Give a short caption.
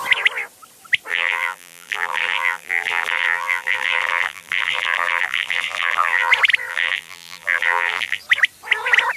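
Common quail calling: a rapid, chattering string of short notes in quick runs, broken by brief pauses.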